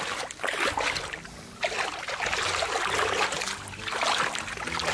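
Shallow water splashing and sloshing in several noisy surges, with a short lull a little over a second in, over a faint low steady hum.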